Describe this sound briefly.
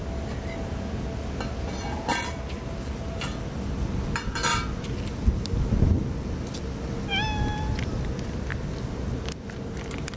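Stray cats meowing.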